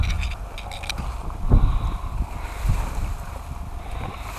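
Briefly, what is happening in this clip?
Low wind rumble on the microphone, with bursts of rustling and scraping from dry pulled grass and weeds being handled in a wheelbarrow.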